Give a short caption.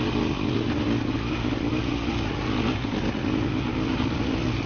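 ATV engine running steadily, loud and close to the microphone.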